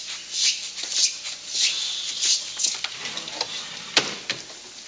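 Handling sounds at a kitchen counter: repeated short scratchy rubbing strokes about twice a second, then a few sharp knocks, the loudest about four seconds in.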